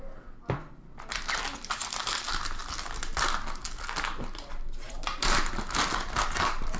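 Foil trading-card pack wrappers being torn open and crinkled: a dense crackling rustle from about a second in until near the end, with a few sharper snaps along the way.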